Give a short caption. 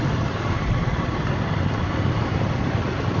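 Road traffic going by: a steady hum of passing vehicles.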